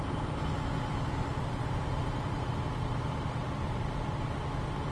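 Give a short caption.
MAN NG 313 articulated bus heard from on board: its diesel engine pulls hard.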